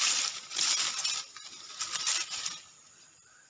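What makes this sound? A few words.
grass rustling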